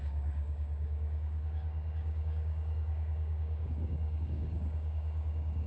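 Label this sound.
diesel locomotive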